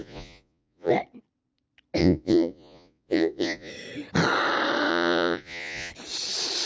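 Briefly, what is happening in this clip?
A child's voice making monster roars and growls in short, abrupt bursts.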